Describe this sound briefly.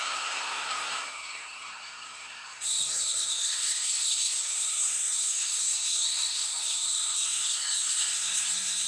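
Small electric rotary drill with a diamond bit running steadily as it drills into the first layer of a glued eMMC chip on a phone board.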